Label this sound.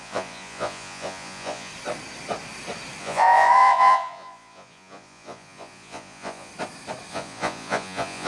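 steam train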